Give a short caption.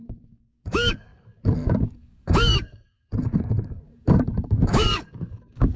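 FPV freestyle quadcopter's brushless motors revving in a run of short throttle bursts, each rising and falling in pitch, with knocks and thuds as the quad thrashes in tree branches to break itself free.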